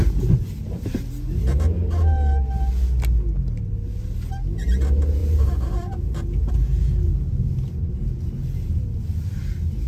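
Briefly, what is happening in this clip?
A car in motion.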